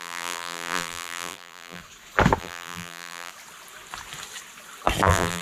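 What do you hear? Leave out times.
Moss-covered stones being set down and knocked against one another, about a dozen separate sharp clunks at uneven intervals. A faint steady stream runs underneath.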